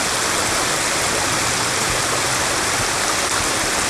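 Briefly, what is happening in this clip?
Creek water running in a thin sheet over bare rock: a steady rushing hiss.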